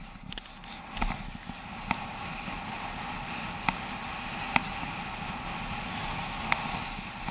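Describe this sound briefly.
Sliding downhill on packed, rutted snow.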